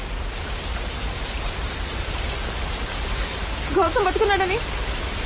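Heavy rain falling on a stone walkway, a steady hiss of drops. A person's voice is heard briefly about three and a half seconds in.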